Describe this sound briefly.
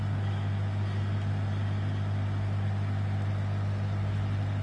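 Hot-air rework gun blowing onto a laptop motherboard to reflow components back into place: a steady fan-motor hum with rushing air.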